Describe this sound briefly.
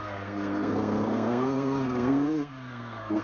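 Yamaha YZ125X's 125 cc two-stroke single-cylinder engine, ridden hard: two long bursts of throttle with the pitch rising and falling, separated by short off-throttle lulls.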